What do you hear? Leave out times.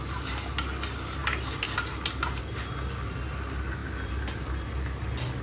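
A steady low machine hum runs under scattered clinks and knocks of kitchen utensils against metal pots and bowls.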